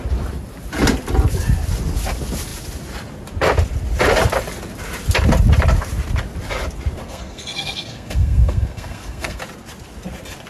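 Aluminium extension ladder being handled: a series of metallic clanks, rattles and thuds as it is set up against a wall and climbed, the loudest from about three and a half to six seconds in.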